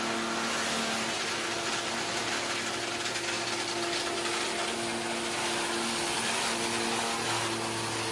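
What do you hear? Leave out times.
Belt-driven wood sawdust machine running on an electric motor and grinding wood fed into its hopper into sawdust: a loud, steady hum over a dense grinding hiss. The hum shifts a little in pitch and dips in loudness a few times as the load changes.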